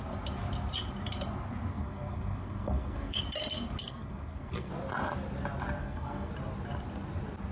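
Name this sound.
spoon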